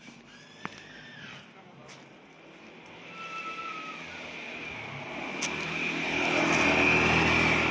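Honda PCX scooter's single-cylinder engine approaching along the road, growing steadily louder over the second half with a steady high whine on top.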